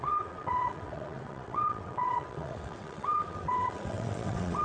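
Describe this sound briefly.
Ryuun Denki audible pedestrian signal for the visually impaired, playing the cuckoo call through its pole-mounted speaker.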